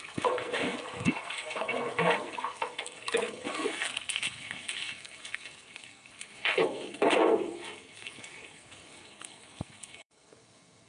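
Water pouring from the spout of a galvanised metal watering can onto soil, splashing and trickling unevenly, with two louder moments about six and a half seconds in. The sound cuts off suddenly about nine and a half seconds in.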